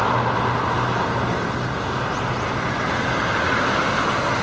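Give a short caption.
Road traffic.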